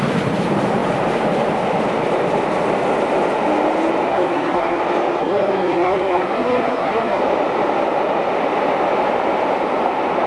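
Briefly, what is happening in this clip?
Steam-hauled passenger train (LMS Stanier 8F 2-8-0 steam locomotive and its coaches) approaching and running past.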